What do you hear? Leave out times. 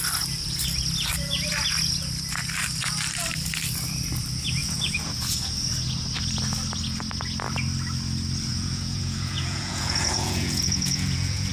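Insects chirping steadily at a high pitch over a low steady hum, with scattered clicks and scuffs of gravel as kittens tussle and roll on it.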